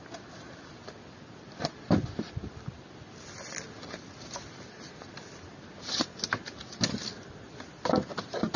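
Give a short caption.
Scattered light knocks and clicks at uneven intervals with quiet between them.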